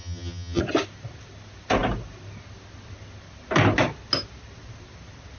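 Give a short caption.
Irregular knocks and thumps of things being handled in a kitchen, about half a dozen separate ones.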